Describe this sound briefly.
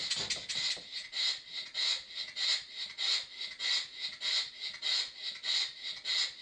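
Small single-cylinder horizontal model steam engine running on compressed air: a rapid, rasping run of exhaust beats from its slide valve.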